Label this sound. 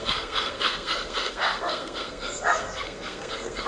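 model locomotive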